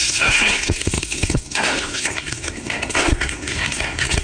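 Cumin seeds sizzling in hot ghee in a stainless-steel kadhai, with a metal spatula clinking and scraping against the pan as the seeds are stirred.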